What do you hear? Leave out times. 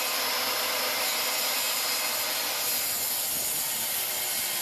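A few knocks and clicks.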